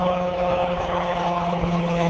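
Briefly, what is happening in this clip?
Piasecki X-49A SpeedHawk compound helicopter flying low past: a steady rotor and engine drone with a higher whine, growing louder and dropping slightly in pitch as it passes.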